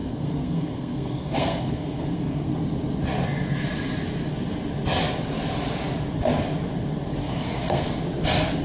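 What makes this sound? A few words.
steam locomotive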